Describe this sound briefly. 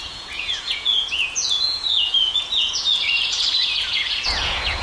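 Several songbirds singing and calling at once in a continuous chorus of quick, high chirps and trills.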